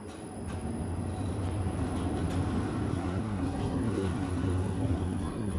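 Škoda 15T low-floor tram running past at close range, a steady low rumble of its motors and wheels on the rails that swells about half a second in and then stays loud.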